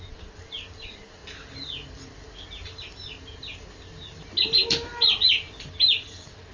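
Chickens calling: short high chirps, scattered at first and then a quick, louder run of them about four and a half seconds in, over a faint steady low hum.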